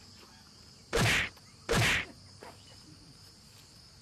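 Two loud slaps, about a second apart, one a little over a second in and the next about two seconds in, over steady high chirring of crickets.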